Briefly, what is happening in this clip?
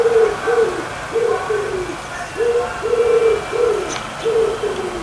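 Wood pigeon cooing.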